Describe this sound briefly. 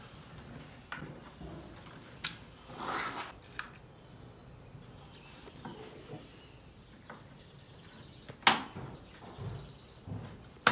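Hand fitting of a plastic side skirt against a car's sill: scattered soft rustles and knocks.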